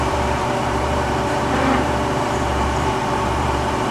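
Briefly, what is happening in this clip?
Chevalier CG-1440A universal cylindrical grinder running smoothly through its automatic traverse grinding cycle.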